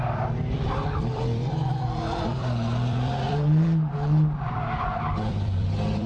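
Drift car's engine heard from inside the cabin, its revs climbing and dropping again and again as the car slides sideways, with tires squealing and skidding on the pavement.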